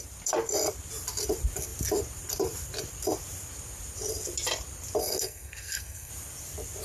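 Machete chopping the tail tips off apple snail shells on a wooden plank: a run of irregular sharp cracks and knocks, about one or two a second. Snail shells clink as they are handled and dropped into an aluminium pot.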